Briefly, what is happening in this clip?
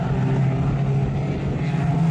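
Several banger racing cars' engines running hard around an oval track, their pitch rising and falling as they rev through the bends.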